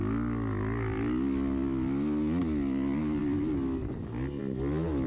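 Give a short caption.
Motocross bike engine heard from onboard, revving hard with its pitch climbing and dropping again and again as the rider accelerates, shifts and rolls off around the dirt track.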